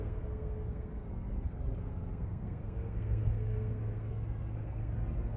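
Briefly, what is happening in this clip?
Outdoor background.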